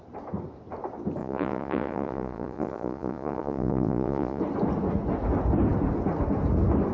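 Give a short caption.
Distant celebratory New Year's gunfire.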